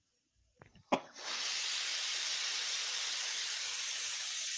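Pressure cooker whistle going off: a couple of sharp clicks as the weight lifts about a second in, then a loud, steady hiss of steam escaping. The cooker has reached full pressure, and this is one of the whistles counted to time the cooking.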